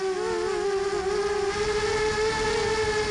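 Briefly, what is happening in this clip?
Brushless motors and propellers of a 230-size FPV racing quadcopter, heard through its onboard camera: a steady whine whose pitch wavers with throttle.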